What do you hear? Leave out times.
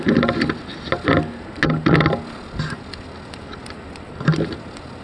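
Handling noise.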